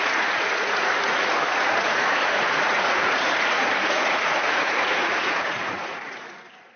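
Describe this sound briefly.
Crowd of spectators applauding steadily in a large hall.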